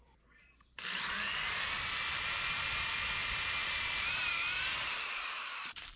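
Black & Decker electric drill starting up about half a second in with a rising whine and boring into a wooden stock. The whine wavers under load, then winds down.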